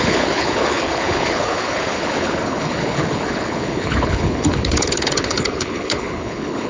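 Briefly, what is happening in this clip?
Sailboat cockpit winch ratcheting.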